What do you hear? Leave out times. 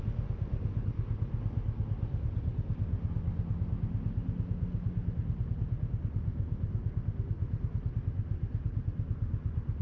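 Royal Enfield Meteor 350's single-cylinder engine idling with a steady, rapid thump.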